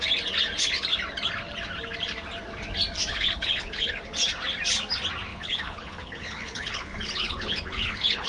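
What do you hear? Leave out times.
A flock of budgerigars chattering: a continuous, dense mix of chirps, warbles and squawks from many birds at once.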